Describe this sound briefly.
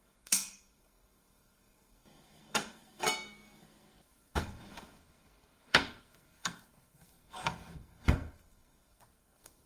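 Clinks and knocks of glass jars and the metal basket head of a vintage Elma watch-cleaning machine, scattered through with some splashing of liquid.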